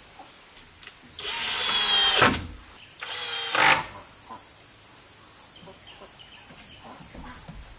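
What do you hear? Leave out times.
A steady high-pitched insect drone, such as cicadas or crickets, with intermittent knocks and short bursts of hand-tool noise from building work.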